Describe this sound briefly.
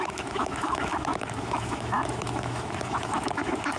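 A crowd of mallard ducks quacking close by, short rough calls overlapping.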